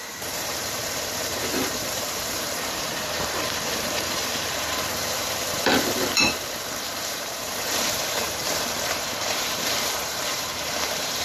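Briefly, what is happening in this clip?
Mashed carrots and chopped herbs sizzling in oil in a pan as a wooden spoon stirs them.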